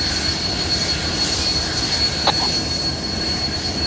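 Union Pacific 844, a 4-8-4 steam locomotive, making a steady rumble and hiss as steam escapes near its cylinders. One short, sharp sound comes about two and a half seconds in.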